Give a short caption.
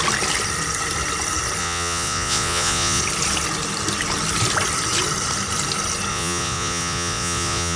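Tap water running steadily into a metal bowl in a stainless steel kitchen sink, with a few faint knocks scattered through.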